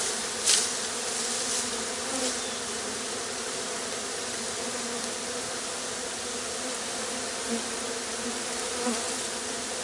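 Honeybee swarm buzzing steadily: the low, even hum of many bees flying around the swarm box. Two brief, louder noises come about half a second and just over half a second in.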